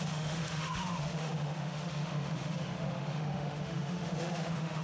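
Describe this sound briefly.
MINI Challenge race cars running past and through a corner in a pack, engines revving under a continuous low drone.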